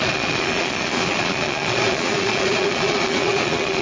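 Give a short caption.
Turbofan engines of taxiing jet airliners running at low taxi power.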